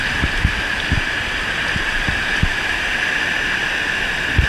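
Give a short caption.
Shallow river rushing steadily over rock ledges and riffles, with scattered low bumps on the microphone throughout.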